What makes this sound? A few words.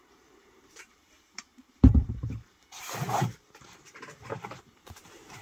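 leather rubbing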